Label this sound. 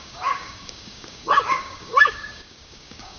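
dog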